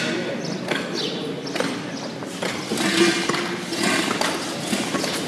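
Irregular hard knocks and clicks, roughly one or two a second, over a busy background clatter.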